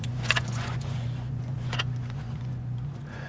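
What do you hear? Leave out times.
A steady low hum with a few light clicks and a brief rustle.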